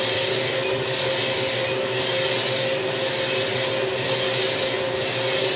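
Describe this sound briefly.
Small drum coffee roaster running.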